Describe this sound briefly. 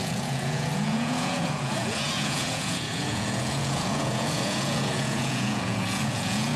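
Several demolition-derby cars' engines revving up and down at once, loud and continuous.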